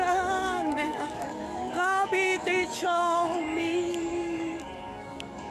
de Mayo, Centro histórico de Puebla, Puebla, Pue., Mexique - Puebla - 5 de Mayo
Puebla (Mexique)
Quelques minutes avec Clara "Street Artist" de Puebla